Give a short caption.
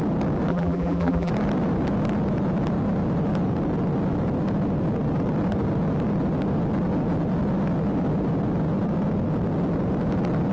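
Steady, loud rush of wind, tyre and engine noise from a patrol car running at about 125 to 137 mph.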